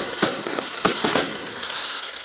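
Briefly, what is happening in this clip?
Pirotecnica Fucito aerial fireworks display.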